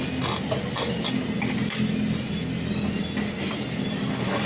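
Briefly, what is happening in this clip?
Scattered clicks and light knocks from a small circuit board and its wires being handled and turned over, with a steady low hum underneath.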